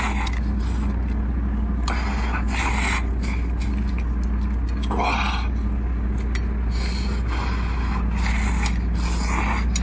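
A man slurping and chewing noodles, in short breathy bursts every second or two, over a steady low rumble.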